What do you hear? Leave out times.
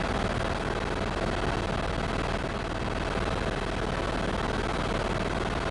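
Helicopter engine and rotor heard from inside the cabin in flight: a loud, steady drone with a faint steady whine running through it.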